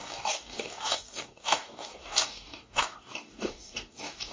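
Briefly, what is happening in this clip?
Close-up chewing and crunching of a mouthful of McDonald's french fries: many short, crisp clicks coming in bursts.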